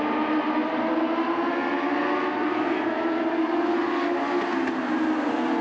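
A pack of Legends race cars at speed around the oval, their Yamaha motorcycle engines running at high revs. Several engine notes overlap, each drifting slightly up and down.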